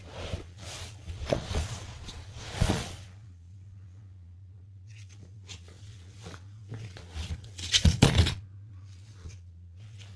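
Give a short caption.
Teething rough collie puppy gnawing a big hide chew bone: irregular crunches, scrapes and knocks as the bone shifts against a wooden floor.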